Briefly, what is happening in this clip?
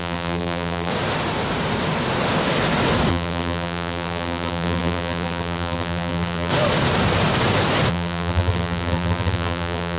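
Heavy rain pouring steadily onto a concrete yard and nearby roofs.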